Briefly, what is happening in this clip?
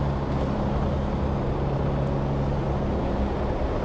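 BMW R1250GS boxer-twin engine running steadily while riding, over road and wind noise.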